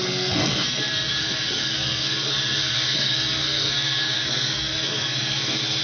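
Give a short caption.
3D printer running: a steady hum from its cooling fans, with stepper motors whining in short steady tones that change pitch as the print head moves.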